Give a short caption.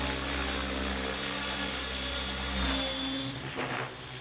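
Radio-controlled model helicopter spooling up.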